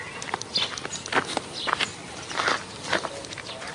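Footsteps on a dirt road strewn with loose stones, coming at an uneven pace several times a second.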